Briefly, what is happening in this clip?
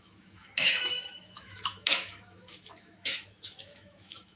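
Close-miked wet eating sounds: chewing and slurping saucy instant noodles, with a spoon scraping and clinking on a ceramic plate. Irregular sharp clicks and smacks.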